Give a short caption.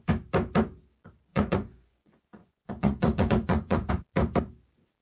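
Mallet knocking on plywood blocks while seating ball bearings in them: a couple of light taps.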